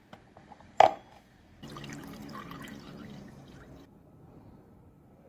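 A sharp loud click, then white vinegar poured into a plastic tub over a stainless steel clock lid, splashing for about two seconds before it fades.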